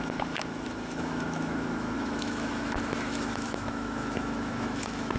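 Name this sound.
boat engine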